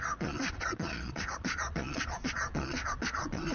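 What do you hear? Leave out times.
Human beatboxing: a fast run of vocal kick, snare and hi-hat sounds mixed with short pitched vocal sounds.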